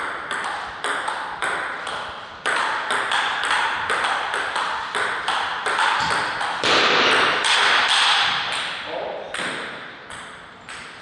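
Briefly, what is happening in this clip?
A table tennis rally.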